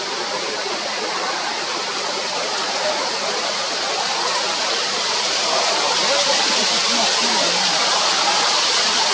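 Steady outdoor background hiss, an even wash of noise with no clear bird calls, a little brighter in the second half.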